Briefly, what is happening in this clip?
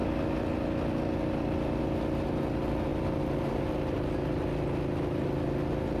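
An engine running at a steady speed.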